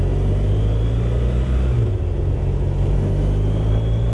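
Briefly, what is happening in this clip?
2014 BMW R1200RT's boxer-twin engine pulling through the gears.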